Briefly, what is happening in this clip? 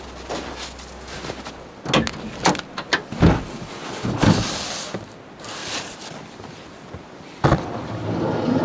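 Camp gear handled on a pickup tailgate: a series of clunks and knocks as a Coleman two-burner propane stove is set out and opened.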